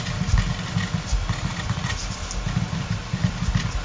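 A steady low background rumble, with faint scratching of a pen writing on paper.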